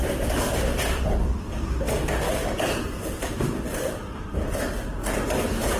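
Bare feet stepping and scuffing on foam grappling mats, with irregular short slaps and knocks as two grapplers hand-fight standing.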